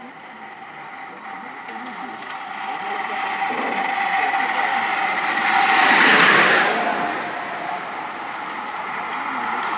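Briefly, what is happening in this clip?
Motor vehicle traffic on the race road, with engine and road noise building steadily.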